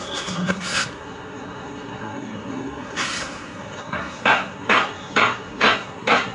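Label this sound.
knocks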